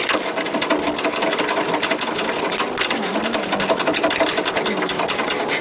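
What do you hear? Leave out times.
Hand socket ratchet clicking rapidly in quick strokes, tightening a nut onto a steering spindle's stud.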